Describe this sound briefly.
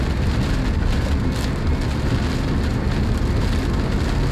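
Rain pattering on the roof and glass of a Chevrolet Spark, heard from inside the cabin, over a steady low hum of road and engine noise while driving.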